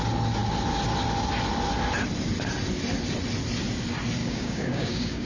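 Airbrush hissing as it sprays paint onto a canvas, with a thin steady tone in the background that stops about two seconds in.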